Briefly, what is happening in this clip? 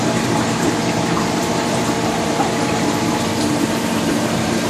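Large aquarium's water pump humming steadily under an even wash of moving, trickling water.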